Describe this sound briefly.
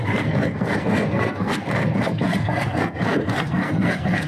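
Rock crusher at work, stone clattering and grinding through it in a dense, continuous rattle of knocks, over the steady running of the machine.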